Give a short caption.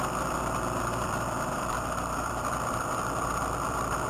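Motorbike engine running at road speed, its pitch rising and falling with the throttle, under heavy wind rush on the microphone.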